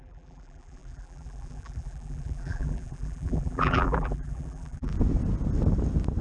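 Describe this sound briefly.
Wind rushing over a bicycle-mounted camera's microphone with road noise and passing cars, broken by several abrupt cuts.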